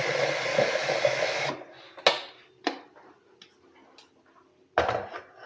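Tap water running into a kettle, shut off about one and a half seconds in, followed by several sharp knocks and clunks as the kettle and kitchen things are handled.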